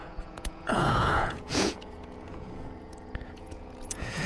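A man breathing out heavily: a long, loud sigh about a second in, a short puff just after it, and another softer sigh near the end.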